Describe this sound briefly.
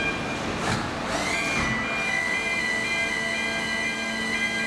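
Automated precast-concrete pallet-handling machinery running: a steady mechanical hum and whine made of several tones that drop in and out.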